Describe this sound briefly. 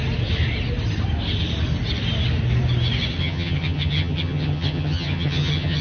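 Flock of gulls calling, many overlapping squawks and squeals, over a steady low rumble.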